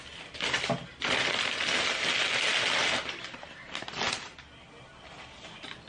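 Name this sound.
packaging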